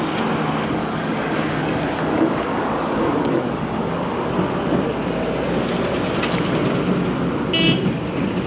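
Steady motor-vehicle noise, with a short high-pitched horn toot about seven and a half seconds in.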